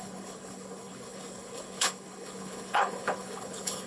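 Craps dice clicking: a sharp tap about two seconds in, a louder knock a second later followed at once by a smaller tick, then a couple of faint ticks. A steady low hum runs underneath.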